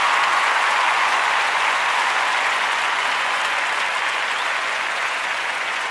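Applause: a dense, steady wash of many hands clapping, easing off slightly.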